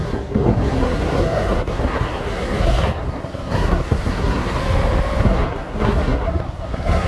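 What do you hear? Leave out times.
Brushless motors and propellers of a 5-inch FPV quadcopter (DYS 2207 2600KV motors, 5-inch props) heard from the onboard GoPro: a whine that rises and falls in pitch with the throttle and drops away briefly several times, over heavy wind noise.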